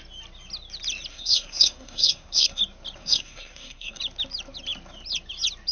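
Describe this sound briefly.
A brood of buff Silkie chicks peeping.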